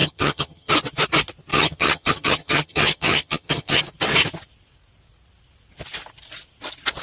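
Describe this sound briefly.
A knife blade of CPM REX45 steel on a Spyderco Manix 2 Lightweight slicing through corrugated cardboard in an edge-retention cut test, with crisp rasping cuts in quick succession.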